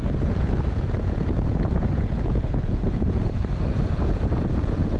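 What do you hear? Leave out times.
Honda NC700X's parallel-twin engine running at a steady cruise, mixed with heavy wind rush buffeting a bare action-camera microphone.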